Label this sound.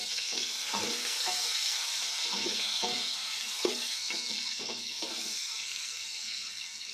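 frying onions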